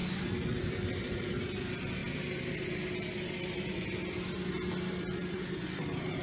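An engine running steadily: a low drone that holds one pitch throughout, over a rough background hiss.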